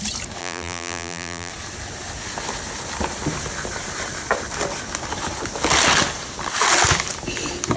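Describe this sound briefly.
Dr Pepper soda fizzing faintly as it is poured into a glass baking dish.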